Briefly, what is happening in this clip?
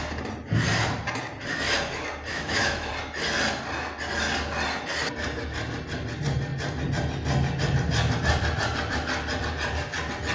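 Rust being rubbed and filed off a rusty steel blade by hand, with abrasive strokes rasping against the metal in quick repeated passes.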